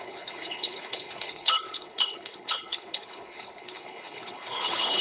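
Brake disc spinning on a lathe while the cutting tools are set against it: a run of sharp metallic clicks and knocks that ring on. Near the end a louder, steady ringing scrape swells up.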